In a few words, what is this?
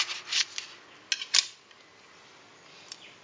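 knife cutting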